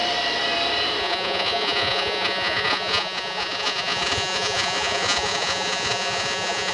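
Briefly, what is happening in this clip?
Edwards E2M80 two-stage rotary vane vacuum pump running.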